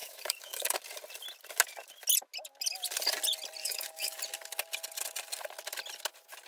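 Cardboard boxes being cut and handled: a fast stream of scratches, scrapes and clicks, with a squeaky held tone from about two and a half seconds in to near the end.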